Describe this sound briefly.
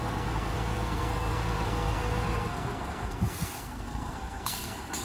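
Heavy tipper truck's engine running with a low rumble.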